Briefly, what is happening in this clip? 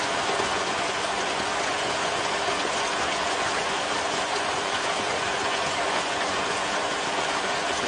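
Pool pump running with water rushing through an XtremepowerUS 24-inch sand filter's multiport valve set to waste, the water being sent out of the system rather than back to the pool. A steady rushing with a low, even hum under it.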